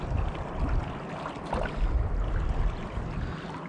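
Rio Grande river water running, under a low, uneven rumble.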